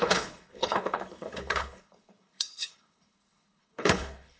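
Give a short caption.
Metal gearbox parts and tools being handled.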